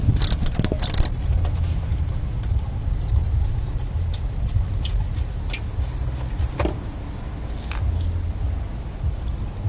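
Scattered metallic clinks and jingles of hand tools and small fasteners being handled in a car's engine bay during a coolant hose job. There is a cluster of sharp clinks about half a second in, a few more in the middle, and another cluster near the end, over a steady low rumble.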